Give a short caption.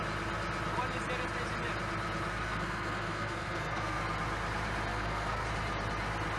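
John Deere 8320R tractor's six-cylinder diesel engine idling steadily, heard from inside the cab.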